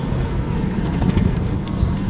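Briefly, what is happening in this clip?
Wind rumbling across the microphone out on open water.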